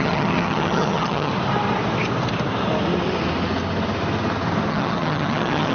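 Steady roadside traffic noise: a continuous wash of passing vehicles on the road.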